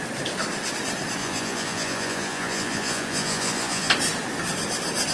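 Castle Arts Gold coloured pencil shading across a colouring-book page: a faint, steady scratching of pencil lead on paper, with one light tick about three and a half seconds in.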